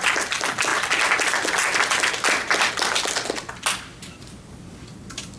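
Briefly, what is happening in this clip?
Audience applauding.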